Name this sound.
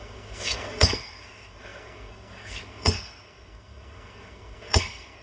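hammer on wedge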